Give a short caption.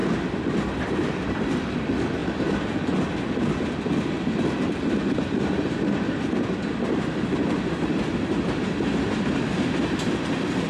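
Freight cars of a CSX manifest train rolling past close by: a steady, loud rumble of steel wheels on the rails, with faint repeated clicks.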